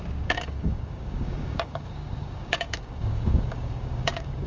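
Light metallic clicks and clinks of spark plugs and hand tools being handled over an engine, about six scattered through, over a steady low hum.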